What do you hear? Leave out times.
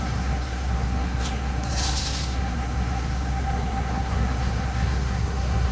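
Hydraulic hand-held concrete saw cutting into a concrete slab: a steady whine over a low drone.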